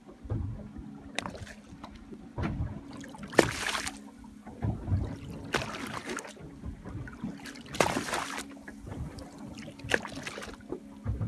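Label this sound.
water lapping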